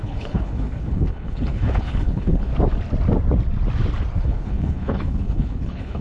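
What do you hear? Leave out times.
Wind buffeting the microphone in a small open wooden boat on choppy water, a steady low rumble with occasional knocks and water splashing against the hull.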